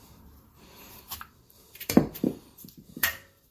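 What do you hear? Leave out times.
Gloved hands working a PTFE rear main seal and its white plastic installation sleeve onto a crankshaft: quiet rubbing and handling with a handful of short, sharp plastic clicks and taps.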